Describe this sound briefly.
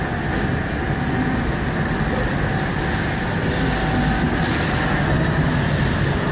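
Steady mechanical rumble and hum of running factory machinery.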